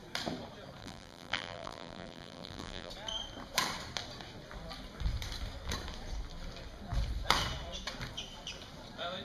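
Badminton rally: sharp racket strikes on the shuttlecock every second or few, with heavy footfalls of players lunging on the court floor, in a large echoing sports hall.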